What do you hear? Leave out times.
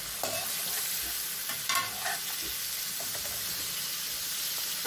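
Vegetables sizzling steadily in hot oil in an aluminium wok. A slotted metal spatula scrapes and knocks against the metal as the fried vegetables are scooped out.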